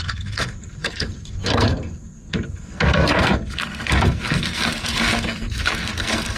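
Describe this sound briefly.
Scattered knocks, clicks and rustling of bait and gear being handled on a boat's aluminum diamond-plate deck.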